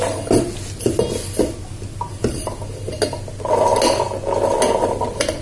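Soaked sago pearls being transferred from a bowl into a mixer-grinder jar: scattered light clinks and knocks of kitchen utensils against the jar, with a faint scraping in the second half.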